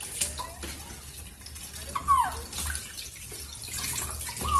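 Water running faintly into a tub, with two short falling squeaks from a baby monkey about two and a half and four and a half seconds in.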